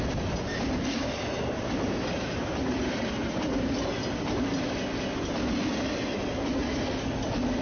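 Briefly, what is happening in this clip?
Double-stack container well cars of a freight train rolling past close by, a steady loud rumble of wheels on rail with irregular clickety-clack over the joints.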